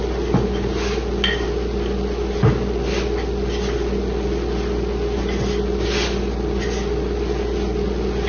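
Wooden rolling pin working stiff, dry dough across a floured board: soft rolling strokes and a few light knocks, the loudest about two and a half seconds in, over a steady background hum.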